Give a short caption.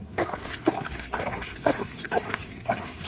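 Hands sloshing and squelching in a muddy, water-filled hole.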